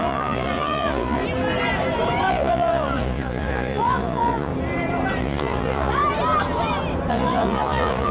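Indistinct voices of spectators and players calling out across an outdoor rugby pitch, with a steady low hum underneath and one sharp click just before five and a half seconds in.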